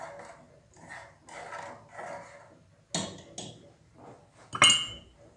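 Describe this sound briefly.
Crockery being handled on a table: soft rustling.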